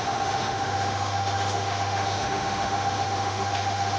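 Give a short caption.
Steady mechanical hum and hiss of commercial kitchen machinery, with a few light clicks or knocks.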